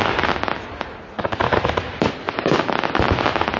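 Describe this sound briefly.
Aerial fireworks display.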